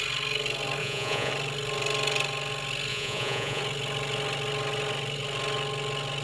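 Scroll saw cutting down a line through a wooden board: a steady rasping cut from the reciprocating blade over the saw's constant motor hum.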